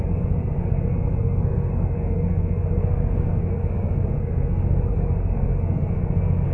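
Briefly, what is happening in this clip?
Steady low rumble of a moving train heard from inside the carriage.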